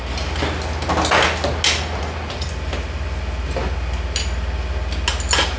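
Scattered light clicks and taps of brush-making hand work at a bench, as hair bundles and small tools are handled, over a low steady hum. A steadier electrical hum comes in near the end.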